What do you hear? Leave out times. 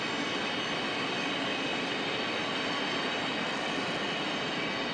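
ÖBB CityShuttle passenger coaches rolling past on the rails.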